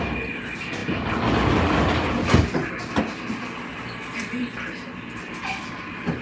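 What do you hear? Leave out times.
Close-up chewing of a bite of buffalo garlic knot topped with Ritz crackers and blue cheese, in two long crunchy stretches.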